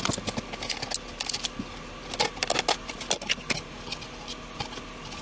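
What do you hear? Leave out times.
PLA support material being snapped and snipped out of a 3D-printed duct elbow with pliers, support that is hard to break away.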